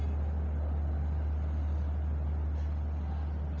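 A steady low hum with a faint even hiss over it.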